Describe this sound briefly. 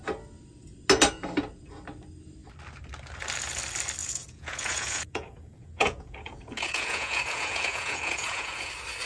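Scattered clicks and metal clinks of cookware being handled at a portable gas stove.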